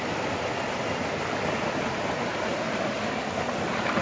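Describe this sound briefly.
Small waterfall pouring into a rock pool: a steady rush of falling water.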